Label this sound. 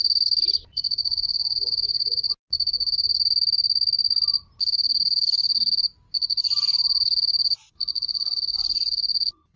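cricket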